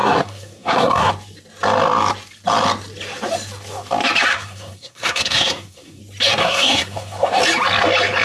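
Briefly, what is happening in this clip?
Rubber-gloved hands scrubbing a soapy cut-crystal bowl.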